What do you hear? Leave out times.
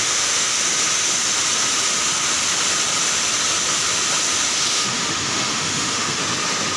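A swollen, muddy river in flood pouring over a low weir, with a steady, loud rush of churning white water.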